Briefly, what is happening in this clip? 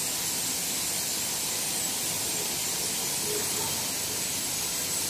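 Steady machine noise of a biscuit production line running: an even hiss with a faint steady hum from its conveyors and gear motors.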